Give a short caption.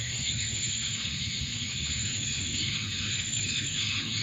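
Steady chorus of insects with a thin, continuous high tone, over a low background rumble.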